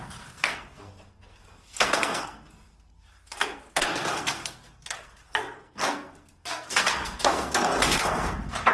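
Wooden form bracing knocking and banging as it is pried loose and knocked down: about a dozen sharp, irregular bangs, coming thicker in the last few seconds.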